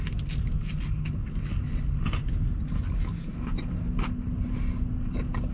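Chewing a mouthful of crunchy breaded chicken sandwich, with faint crunches and mouth sounds over a low steady hum.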